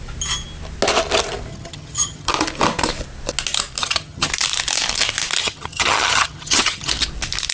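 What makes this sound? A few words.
plastic packaging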